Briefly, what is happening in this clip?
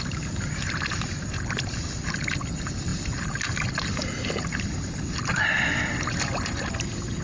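Rice seedlings being pulled by hand from the waterlogged mud of a flooded nursery bed: mud and water sloshing and squelching over a steady low rumble.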